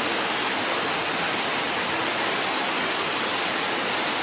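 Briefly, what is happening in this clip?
Steady rushing of water at the Pala-U waterfall, an even hiss that does not change.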